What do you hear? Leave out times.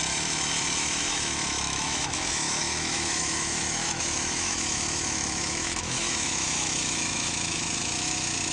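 Motorcycle engines running loudly and steadily under a crowd's shouting and chatter.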